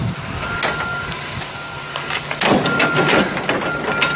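Scattered knocks and clatter, the loudest a little under two and a half seconds in with a few more just after, over a faint steady hum.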